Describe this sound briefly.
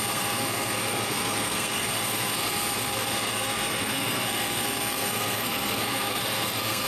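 Steady jet turbine whine from a Boeing 737-800, with several high tones held constant over an even rushing noise and no change in pitch.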